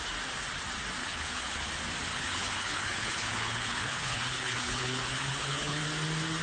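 Heavy rain hissing on the road and pavement, with cars swishing past on the wet, flooded road. From about three and a half seconds in, a low hum rises in steps.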